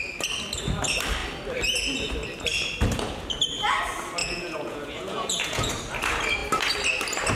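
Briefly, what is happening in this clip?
Badminton hall sound with several courts in play: racket strikes on shuttlecocks, sneaker squeaks on the court floor and players' voices, ringing in the large hall.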